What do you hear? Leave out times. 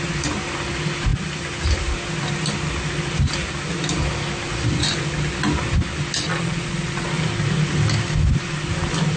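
Mathri deep-frying in hot oil in a steel kadhai, sizzling steadily, with irregular sharp clicks and a few louder knocks as a wire-mesh skimmer stirs the pieces and knocks against the pan.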